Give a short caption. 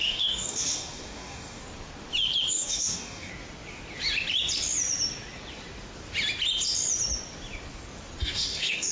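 Black-capped chickadee calling.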